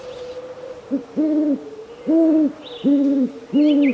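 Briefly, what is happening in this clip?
Owl hooting.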